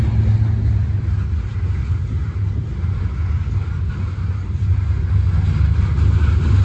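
Freight train of coal hopper cars rolling past, a loud, steady rumble of steel wheels on the rails.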